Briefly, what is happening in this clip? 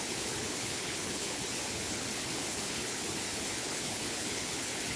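Overflowing dam: water pouring down the concrete spillway face into the pool below in a steady, unbroken rush.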